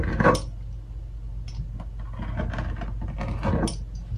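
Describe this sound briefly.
Pizza cutter wheel rolling through sesame dough and over a stone countertop in about four passes, each a short gritty scraping, with a few sharp clicks.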